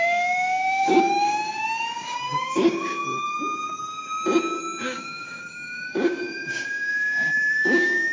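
Electroacoustic noise-installation piece: a sustained tone with overtones glides slowly and evenly upward in pitch under a second, steady higher tone. A short knock-like pulse comes about every second and a half to two seconds.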